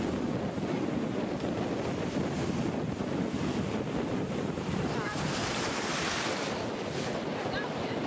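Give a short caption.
Sea surf breaking and washing through shallow water, with heavy wind buffeting on the microphone.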